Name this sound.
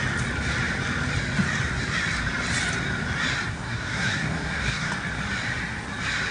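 crow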